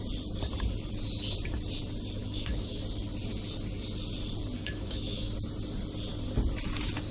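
Beaten eggs being stirred with a silicone spoon in a glass bowl: faint stirring with a few light clicks of the spoon against the glass. A faint high chirp repeats steadily, about every three-quarters of a second.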